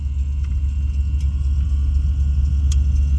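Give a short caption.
Panasonic refrigerator's automatic ice maker turning its tray over to release the ice, with a steady low hum that grows a little louder. A few light clicks and cracks come as the cubes break free.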